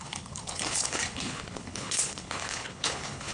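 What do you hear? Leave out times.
A person chewing crunchy food close to the microphone, with irregular crackly crunches.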